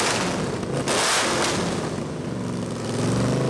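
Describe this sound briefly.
Chrysler 361 big-block V8 running on an engine stand through open headers, revved by hand at the carburetor.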